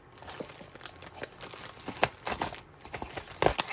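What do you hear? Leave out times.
Stiff plastic envelope and sheets of letter stickers rustling and crinkling as they are handled, with irregular sharp crackles and clicks.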